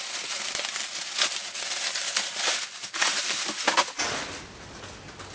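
Plastic packaging wrap crinkling and tearing as it is pulled off a new bicycle frame, a rapid run of small crackles that dies away about four seconds in.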